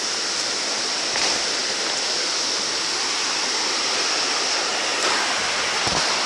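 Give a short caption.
River water rushing steadily over rocks into a pool.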